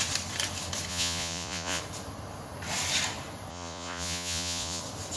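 Floury hands rubbing together to brush off flour, soft swishing strokes with a few light taps, over a low steady hum.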